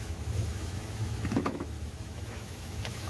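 Dry rice poured from a plastic container into a hot aluminium pot of sautéed onion and tomato, the grains hissing down onto the food as it sizzles, over a steady low rumble.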